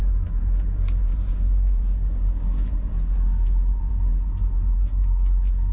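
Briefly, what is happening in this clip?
Steady low rumble inside a single-person standing gondola cabin of the Langkofelscharte lift as it travels down the cable.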